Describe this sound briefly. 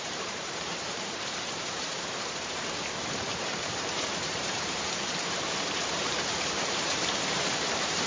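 A steady, even hiss with no distinct strokes, strongest in the high range, getting slightly louder over the stretch.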